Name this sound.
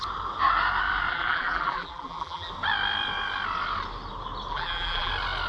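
bird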